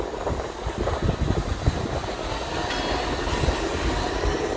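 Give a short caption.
Yellow self-propelled track maintenance vehicle with a flat wagon rolling slowly along the rails, its engine and wheels giving a steady low rumble.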